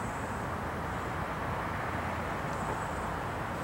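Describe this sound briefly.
A motor vehicle passing by.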